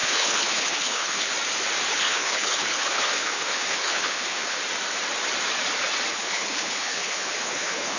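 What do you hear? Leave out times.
Waterfall.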